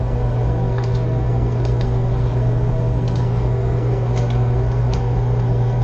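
A few light, irregular clicks and taps from a stylus writing on a pen tablet, over a steady low electrical hum.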